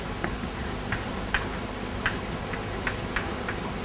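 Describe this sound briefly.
Chalk writing on a blackboard: a run of short, irregular clicks and taps as the chalk strikes and drags across the board letter by letter.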